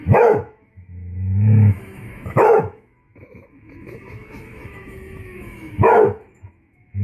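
A beagle hound barking at a toy figure, four loud single barks a couple of seconds apart. A low rumble swells just before the second and fourth barks.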